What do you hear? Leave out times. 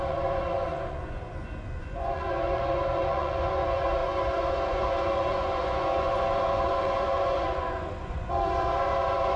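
Union Pacific freight locomotive's multi-chime air horn sounding a series of long and short blasts as the train approaches, over a rumble that grows louder as the train nears.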